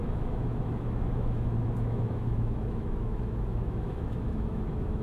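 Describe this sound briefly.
In-cab sound of a 2023 Chevrolet Silverado 1500 ZR2 Bison cruising at about 50 mph: a steady rumble from its 33-inch off-road tyres with a low hum from the 6.2-litre V8 underneath.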